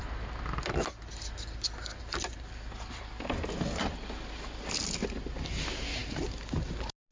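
Scattered metallic clinks and knocks of a spanner and sockets being handled, the sharpest about three and a half seconds in.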